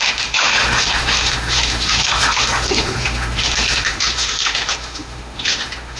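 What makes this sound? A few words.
plastic wrapper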